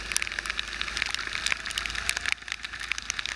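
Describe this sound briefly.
Onboard sound of a kart driving on a wet track in the rain: water spray and raindrops crackling against the microphone, wind rumbling on it, and the kart's engine faintly beneath, its pitch rising and falling with speed.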